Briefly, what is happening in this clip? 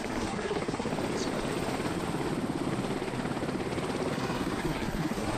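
Westland Sea King helicopter hovering and air-taxiing close by: fast rotor-blade chop over the steady noise of its twin Rolls-Royce Gnome turboshaft engines, loud and continuous.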